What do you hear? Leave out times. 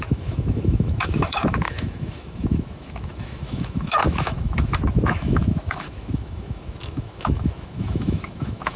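Irregular metallic clicks and clinks of steel lock wire being threaded and twisted around the bolt of a steel shackle on a fire bucket's release head, safety-wiring the bolt so it cannot unwind in flight.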